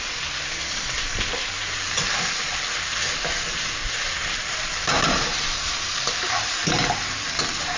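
Beef, chorizo and bell peppers sizzling in a frying pan as they are tossed with metal tongs. The tongs clink against the pan a few times, loudest about five seconds in.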